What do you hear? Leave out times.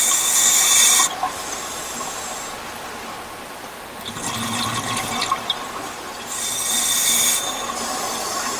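Scuba diver breathing on an open-circuit regulator underwater: a soft hiss through the demand valve on each inhale.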